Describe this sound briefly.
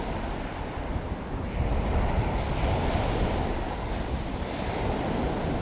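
Rough, choppy sea surf washing in under a strong headwind, with wind buffeting the microphone.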